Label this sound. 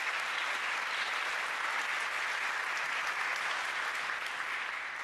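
applause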